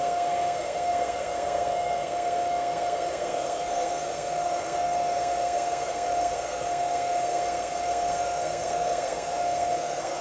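TIG welding arc running steadily on a vertical-up root pass, filler wire dipped into the puddle, making an even hiss with a constant mid-pitched tone through it.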